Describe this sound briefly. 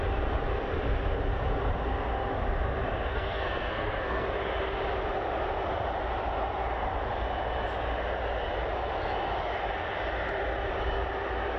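Large fixed-wing aircraft's engines running steadily: a constant whine with a few held tones over a heavy low rumble, holding the same level throughout.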